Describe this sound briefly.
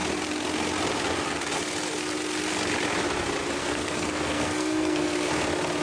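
Cat 299D3 compact track loader's diesel engine working under load while its hydraulic forestry drum mulcher spins and grinds through a standing tree and brush, chipping the wood.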